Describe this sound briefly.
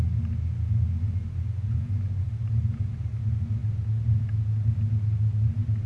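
Rally car's engine idling steadily, heard from inside the stripped, roll-caged cabin.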